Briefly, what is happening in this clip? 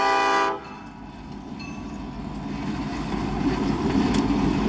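EMD GP38 diesel locomotives of a freight train rumbling on approach. The air horn sounds the grade-crossing signal.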